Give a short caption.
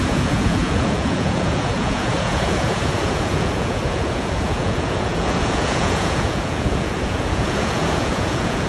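Small sea waves breaking and washing up a sand beach.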